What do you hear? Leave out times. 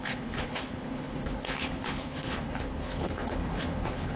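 A deck of tarot cards being shuffled by hand, a long run of quick papery clicks and riffles, with cards drawn and laid down on the cloth-covered table.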